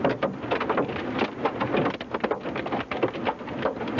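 Hailstones striking hard surfaces in a rapid, irregular clatter of many sharp hits, over wind noise on the camcorder microphone.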